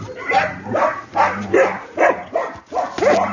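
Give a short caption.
Dogs barking in short, quick barks.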